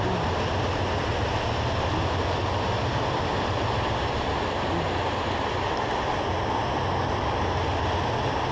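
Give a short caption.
Steady rushing of water spilling over a low dam.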